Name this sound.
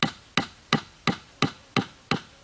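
knocking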